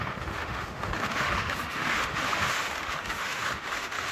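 Heavy storm surf breaking and washing up the beach, whipped up by a tropical storm, with strong wind buffeting the microphone. The hiss of the surf swells about a second in.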